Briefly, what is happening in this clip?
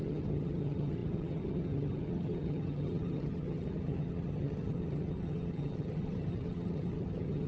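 Steady in-flight cabin noise of an Airbus A320: a dense engine and airflow roar with a low, even hum running through it, heard from inside the passenger cabin.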